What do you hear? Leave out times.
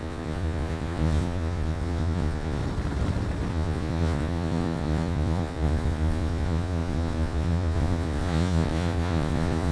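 Heavy wind buffeting on the microphone over a first-generation Yamaha R3's parallel-twin engine running at road speed.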